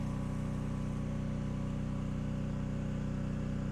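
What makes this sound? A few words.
petrol engine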